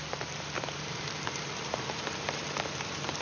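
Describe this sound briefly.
Light rain falling on dry leaves and brush: many separate drops tick against a steady hiss.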